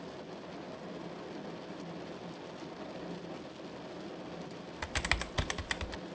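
Fast computer-keyboard typing for about a second near the end, a quick run of clicks over a faint, steady rain-like hiss.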